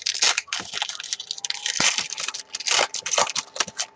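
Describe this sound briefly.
A trading card pack's foil wrapper being torn open and crinkled by hand.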